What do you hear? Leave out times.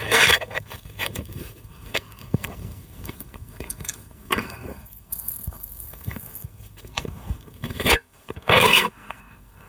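Handling noise of a small fidget spinner: scattered irregular clicks, light rattles and scrapes.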